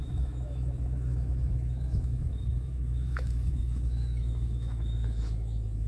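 Steady low rumble with a faint, steady high-pitched tone, and a few light clicks near the end.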